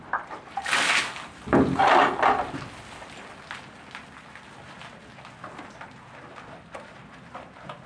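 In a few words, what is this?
cow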